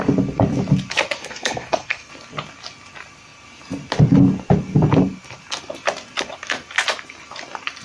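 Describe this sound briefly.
Hands squeezing and kneading soaked recycled soap in cold soapy water.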